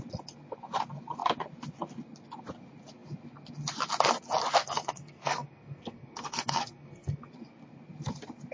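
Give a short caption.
Hockey card packs being torn open and the cards handled and set down by gloved hands: scattered crinkles and clicks, with a few longer rustling tears of the pack wrapper.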